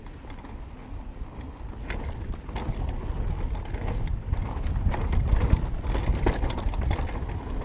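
Mountain bike descending a dirt trail at speed: tyre noise and wind rumble that build louder as it speeds up, with scattered clunks and rattles from the bike over bumps.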